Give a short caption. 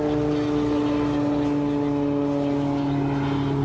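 Aircraft engines running loud and steady, their hum drifting slowly lower in pitch.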